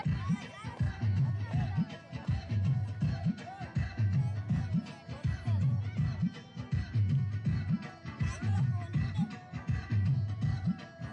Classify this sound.
Soundscapes > Urban